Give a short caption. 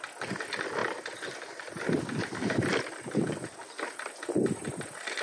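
A child's plastic toy cart rattling and clattering as it is pushed and handled over dug garden soil.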